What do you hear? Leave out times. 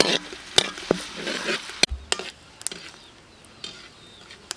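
Chopped garlic and green onion sizzling in hot oil in a steel wok, with a slotted metal spatula scraping and tapping against the pan as it stirs.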